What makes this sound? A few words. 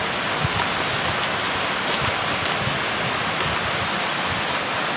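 birch bark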